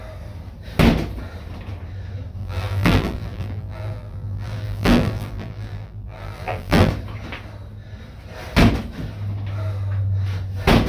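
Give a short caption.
Kicks landing on a BOB freestanding mannequin punching bag.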